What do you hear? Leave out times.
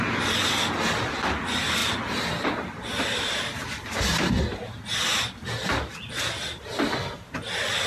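A person doing burpees on a rubber gym floor.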